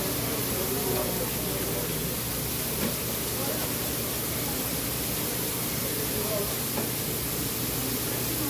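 Chopped meat sizzling on a hot flat-top griddle, a steady hiss as it is stirred with a spatula, with a few light ticks and voices talking in the background.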